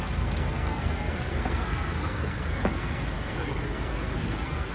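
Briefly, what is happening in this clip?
City street ambience: a steady hum of road traffic, with a few short faint clicks scattered through it.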